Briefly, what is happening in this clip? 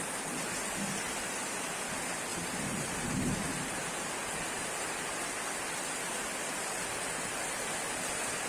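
Heavy rain falling steadily on a wet paved street.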